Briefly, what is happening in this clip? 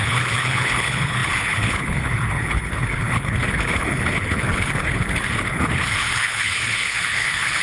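Freefall wind blasting over a skydiver's helmet camera, a steady loud rush.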